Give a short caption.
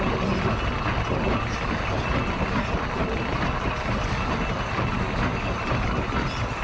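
D&RGW 491 narrow-gauge steam locomotive rolling through a curve, heard right at its No. 4 driving wheel: a loud, steady rumble and rattle of steel wheels on the rail.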